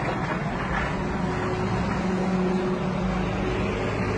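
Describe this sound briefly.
A nearby vehicle engine runs with a steady low hum under a constant rumbling noise.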